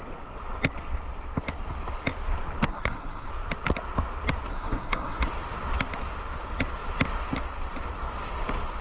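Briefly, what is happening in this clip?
Fast, high river water rushing steadily around a paddled boat, with wind buffeting the microphone and frequent sharp clicks and knocks scattered throughout.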